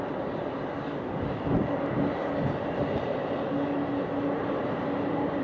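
Boeing 747-400 freighter touching down and rolling out on the runway, heard from a distance as a steady jet rush, with a low rumble swelling and the noise growing louder about two seconds in.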